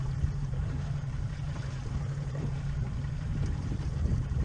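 Boat engine running steadily, a low hum under a rumble of wind and water.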